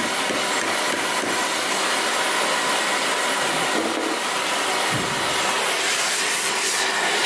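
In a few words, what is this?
welding torch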